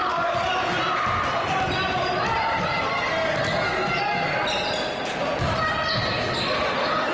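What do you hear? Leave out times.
Basketball bouncing on a hardwood gym floor during play, under constant overlapping voices of players and spectators calling out, all echoing in a large gymnasium.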